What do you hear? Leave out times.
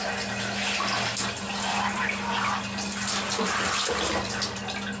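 Handheld shower spraying water over a person, with splashing and scattered spatters and drips against a steady low hum.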